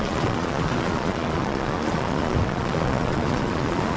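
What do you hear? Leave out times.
Rushing whitewater of a class II river rapid, a steady rush of water heard up close from a kayak running through it.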